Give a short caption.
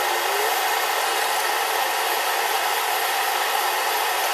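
Dremel-type rotary tool running steadily at a middling speed setting, its fine rubberized abrasive bit polishing carbon buildup off an aluminium cylinder head's combustion chambers.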